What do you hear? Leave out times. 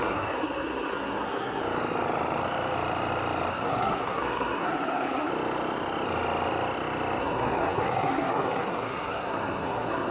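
Kobalt 24V brushless one-handed reciprocating saw running steadily, its blade sawing through a thick wooden block in a long, slow cut. The motor's whine wavers up and down as the blade loads and frees in the wood.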